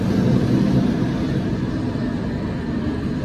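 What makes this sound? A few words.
background noise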